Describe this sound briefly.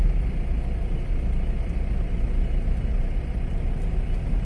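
Steady low engine and tyre rumble of a car driving along a paved road, heard from inside the cabin.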